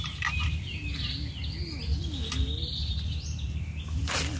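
Birds chirping and calling in the background over a steady low outdoor rumble, with two sharp clicks, one near the start and a louder one near the end.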